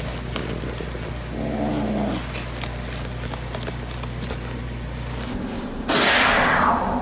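Kitten giving two low, drawn-out yowls, one at the start and one about one and a half seconds in. Near the end, a sudden loud rush of noise cuts in and falls in pitch as it fades over about a second.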